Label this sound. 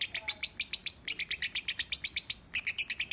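lovebird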